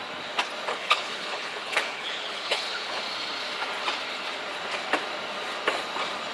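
Narrow-gauge toy train rolling slowly into a station, its wheels clacking over rail joints and points at irregular intervals over a steady running noise.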